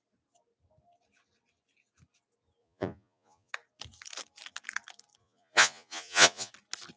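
Foil trading-card pack wrapper being torn open and crinkled, in crackly bursts from about four seconds in, loudest near the end. A single soft knock comes about three seconds in.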